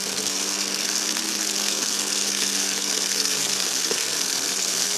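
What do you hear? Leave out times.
Vintage Hotpoint Light 'n' Easy upright vacuum cleaner running steadily, a motor hum under a rushing air hiss.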